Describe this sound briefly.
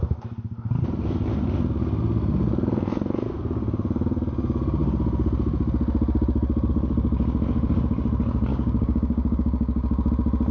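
Honda trail bike's single-cylinder four-stroke engine running and revving on a steep dirt climb.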